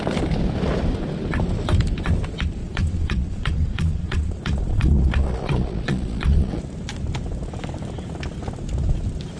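Hand tool hammering at ground level: about fifteen sharp strikes, roughly three a second, that stop about two-thirds of the way through.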